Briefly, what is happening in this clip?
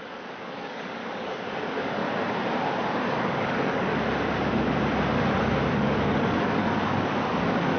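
Tatra T3 trams running past on worn, uneven track.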